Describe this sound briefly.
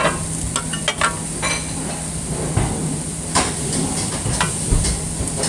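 Beef and diced vegetables sizzling on a flat steel teppan griddle.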